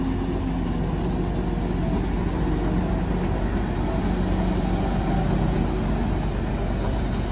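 Hyundai wheeled excavator's diesel engine running steadily as it digs and loads soil, an even mechanical drone with no sharp knocks or revving.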